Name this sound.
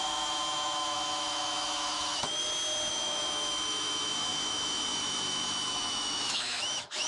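drill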